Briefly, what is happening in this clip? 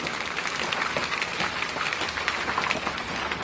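Hailstones falling and hitting the ground: a dense, even patter of countless small impacts.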